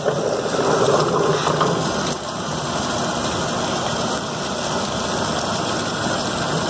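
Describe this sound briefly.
Yardbird drum chicken plucker running: its motor spins the rubber-fingered plate with a scalded chicken inside while a hose sprays water into the tub, a steady mechanical hum and wash with scattered knocks.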